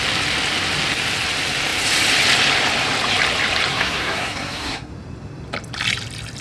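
Water poured from a steel jug into a large aluminium pot of mutton browned in hot ghee, running in as a steady rush. About four and a half seconds in it drops to a lighter trickle with small splashes. The water is the three litres added to the browned meat to start the broth.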